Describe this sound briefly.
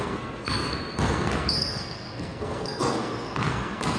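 Basketballs bouncing on a hardwood gym floor during dribbling and passing drills.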